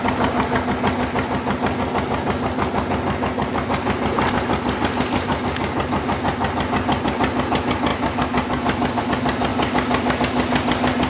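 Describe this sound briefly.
Engine running at a steady pace with an even, rapid knocking beat.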